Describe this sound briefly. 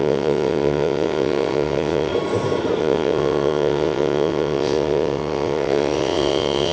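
RC model trucks driving on a course, with a steady truck-engine sound from their sound modules.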